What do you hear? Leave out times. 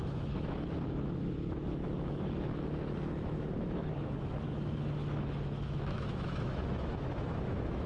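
Small motorbike engine running steadily at cruising speed, with a low, even drone under heavy wind rush on the microphone.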